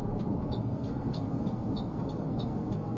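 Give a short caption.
Steady low engine and road noise inside the cabin of a moving three-axle coach.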